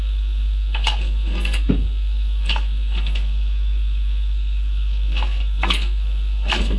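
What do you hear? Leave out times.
A steady low hum with scattered knocks and clicks from hand work on the car's accelerator pedal and throttle linkage.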